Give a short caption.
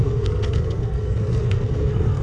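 Wind rumbling on an action camera's microphone while cycling.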